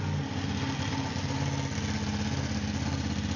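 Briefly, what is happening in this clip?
Ducati Panigale 1199R's Superquadro L-twin engine settling into a steady idle just after starting, at about 1,500 rpm in neutral.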